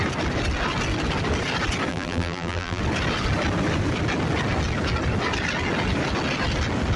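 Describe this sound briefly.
Alsthom diesel-electric locomotive 4135 running steadily, its engine heard from the carriage coupled right behind it under a dense, even rushing noise.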